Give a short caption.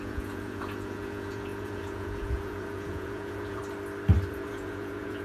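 Small electric brewing pumps on a stainless home-brew rig humming steadily, with a few scattered drips of water.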